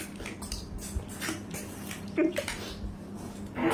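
Snail shells clinking and tapping against ceramic plates and a steel bowl as several people pick through and eat cooked snails: a steady run of irregular small clicks.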